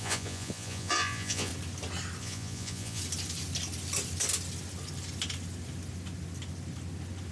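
Scattered clicks, knocks and a metallic clink as tools are picked up and handled on a workbench, over a steady low hum. The two loudest knocks come about a second in and about four seconds in.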